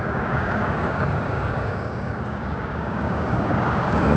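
Road traffic noise: a steady rushing of passing vehicles that swells and eases, with a short low sound near the end.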